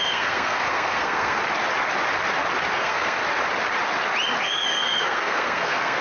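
Theatre audience applauding steadily. Two long, high, steady whistles from the crowd cut through the clapping, one at the start and one about four and a half seconds in.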